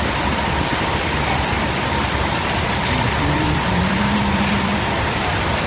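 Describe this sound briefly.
Steady city street traffic with the diesel engines of parked fire trucks idling.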